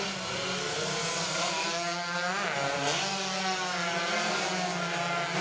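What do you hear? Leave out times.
Several two-stroke 125 cc underbone race motorcycles at full throttle, their high-pitched engine notes rising and falling as they rev through the gears and pass one another.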